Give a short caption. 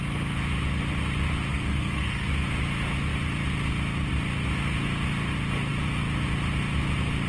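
V-twin cruiser motorcycle accelerating through the gears.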